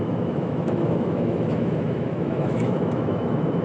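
Steady drone of a ship's machinery with a few faint clicks.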